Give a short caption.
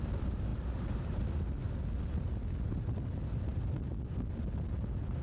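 Loud, steady rush of wind and road noise from a moving car, with wind buffeting the microphone.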